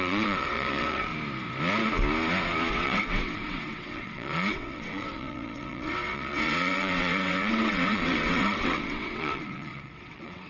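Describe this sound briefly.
MX2-class motocross bike engine revving hard and dropping back again and again as the rider works the throttle and shifts through the gears.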